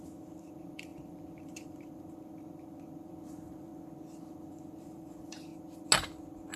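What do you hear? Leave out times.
Brass pipe fittings clinking and clicking against each other as they are handled and screwed together by hand.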